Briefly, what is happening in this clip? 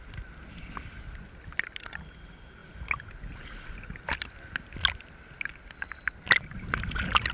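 Choppy sea water sloshing and splashing around a camera at the surface, with many sharp splashes and stretches of low, muffled rumble as it bobs through the waves and dips under.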